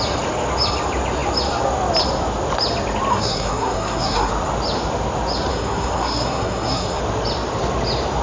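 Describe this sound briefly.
Outdoor park ambience.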